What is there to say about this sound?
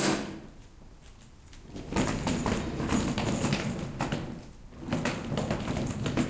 Rolling a suitcase on tiles
Suitcase rolling on tiles in an interior space. Recorded with a Zoom H6